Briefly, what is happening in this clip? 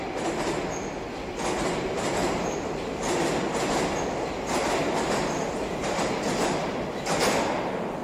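Moscow Metro train pulling out of the station. A rising motor whine comes as it accelerates.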